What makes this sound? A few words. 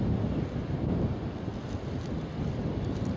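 wind noise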